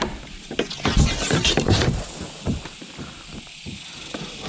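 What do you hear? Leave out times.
Irregular knocks, clicks and rustles of handling on a kayak while a freshly caught flounder is dealt with.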